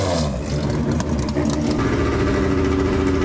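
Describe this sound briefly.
Naturally aspirated Honda Civic hatchback drag car making a full-throttle pass: the engine revs climb steeply and drop back at each upshift, over and over.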